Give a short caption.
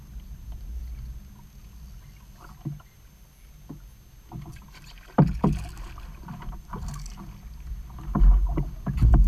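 Water lapping against a plastic kayak hull with low wind rumble and scattered small knocks.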